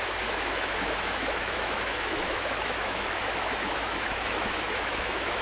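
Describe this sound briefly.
Shallow creek rushing over rocks and limestone boulders through a riffle, a steady, even rush of water.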